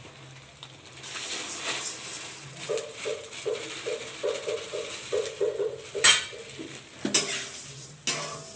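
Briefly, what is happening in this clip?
Metal spatula scraping and knocking against a metal kadai as vermicelli is stir-fried in it, over a light steady sizzle. The scrapes come in a quick run.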